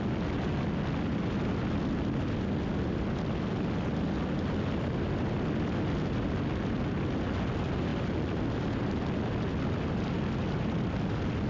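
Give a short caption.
Cessna aircraft in steady flight: a continuous loud engine drone under heavy wind rush buffeting the tail-mounted camera's microphone.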